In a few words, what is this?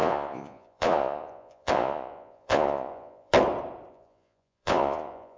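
hammer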